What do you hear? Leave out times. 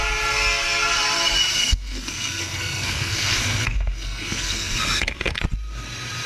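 Dirt bike engine running steadily along the rails beside a freight train.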